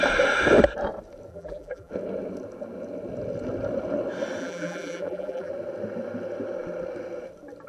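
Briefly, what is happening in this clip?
Scuba diver breathing underwater through a regulator.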